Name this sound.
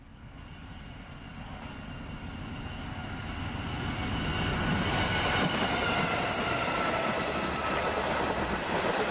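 passenger train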